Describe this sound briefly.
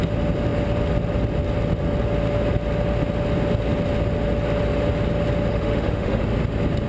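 Ural Gear Up sidecar motorcycle's air-cooled boxer-twin engine running steadily at road speed, mixed with wind rush on the microphone and road noise.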